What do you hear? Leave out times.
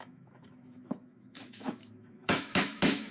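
Hammer driving small nails into the wooden pieces of a kit.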